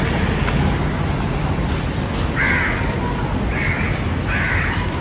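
A crow cawing: three caws about a second apart in the second half, with a fourth starting at the end, over a steady low rumble of street noise.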